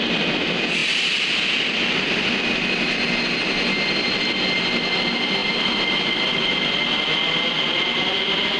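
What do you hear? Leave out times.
Metro train in an underground station, a loud steady rumble and hiss.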